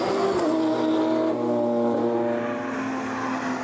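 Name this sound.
race car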